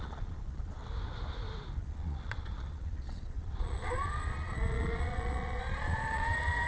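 The electric motor and propeller of a Dynam F6F Hellcat RC plane spool up from about four seconds in: a whine that climbs in pitch in steps as the throttle is advanced. Throughout there is a steady low rumble of wind on the microphone.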